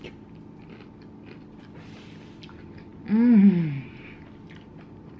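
Chewing crunchy pork-rind-coated chicken, with small crisp crunches all through. About three seconds in comes one loud closed-mouth "mmm" of enjoyment that rises and then falls in pitch.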